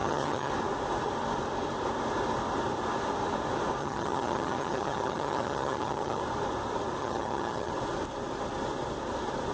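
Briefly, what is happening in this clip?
Cessna 172's piston engine and propeller running steadily on final approach, heard inside the cabin.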